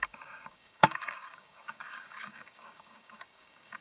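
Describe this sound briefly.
Leafy branches brushing and rustling against the camera and clothing while pushing through dense brush, in uneven bursts, with three sharp knocks.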